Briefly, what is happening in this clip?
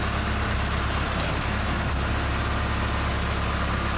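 A heavy vehicle's engine idling steadily, with a few light knocks over it.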